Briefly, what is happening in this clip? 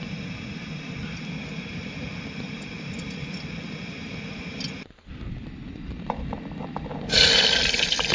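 Chopped red onions frying in hot oil in an aluminium pressure cooker.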